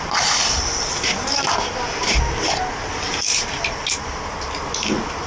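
A handful of faint, scattered clicks and light taps over quiet room tone.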